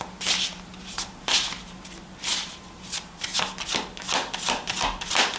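A deck of tarot cards being shuffled by hand: a run of soft, papery swishes that come faster and closer together over the last two seconds.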